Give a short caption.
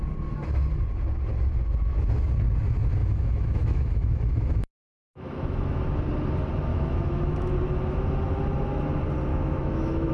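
Inside a diesel railcar: a steady low rumble as the train runs along the track.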